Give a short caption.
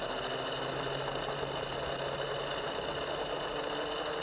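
Racing kart's small single-cylinder engine running at speed close by, its pitch swinging up and down over and over.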